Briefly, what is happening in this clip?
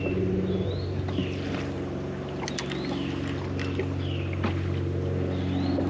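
Bow-mounted electric trolling motor humming steadily under a bass boat.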